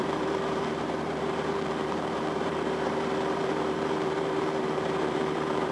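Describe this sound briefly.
Single-engine light aircraft's piston engine and propeller in steady cruise, heard inside the cockpit: an unchanging drone with a steady hum running through it.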